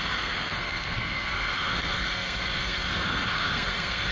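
Kawasaki Ninja 300's parallel-twin engine running at a steady speed while riding, under a constant rush of wind and wet-road noise.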